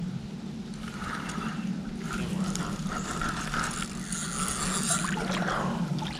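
Spincast fishing reel being cranked to reel in line: a soft, steady whirring, with rustle from the rod and reel being handled and a few faint clicks near the end.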